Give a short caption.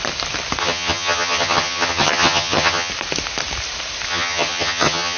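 Rain falling.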